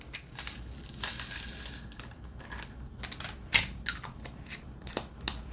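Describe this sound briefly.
Crinkling plastic packets of diamond-painting drills and small resin drills clicking and rattling against a plastic tray and storage container.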